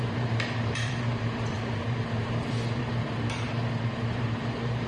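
A steady low mechanical hum runs throughout. A few light clicks of a metal fork and spoon against a plate come about half a second in, at one second, and again at three and a half seconds.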